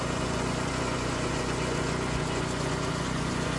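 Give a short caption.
Walk-behind power trowel's small petrol engine running at a steady speed while its rotating blades float and smooth the surface of freshly poured concrete.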